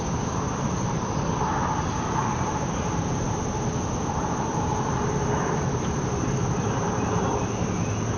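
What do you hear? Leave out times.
Crickets calling.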